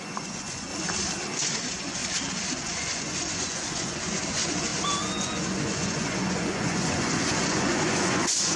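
Motor vehicle engine noise that grows steadily louder, with a sharp click about one and a half seconds in and a louder pair of knocks near the end.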